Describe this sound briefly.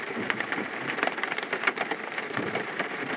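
Rain falling on a car's roof and windshield, heard from inside the cabin: a steady patter of drops.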